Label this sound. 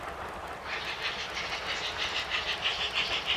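steam locomotive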